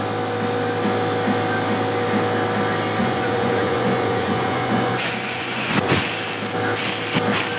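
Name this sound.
spray gun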